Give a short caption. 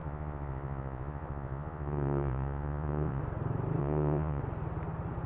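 Yamaha NMAX scooter engine running under way, a steady low drone whose pitch shifts a little with the throttle.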